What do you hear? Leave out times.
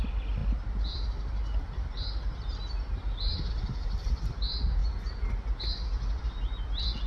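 A small bird chirping.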